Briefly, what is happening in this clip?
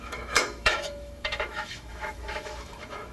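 Light metallic clicks and clinks of hands working the blade clamp of a scroll saw with its motor off and setting a small metal square on its cast-iron table.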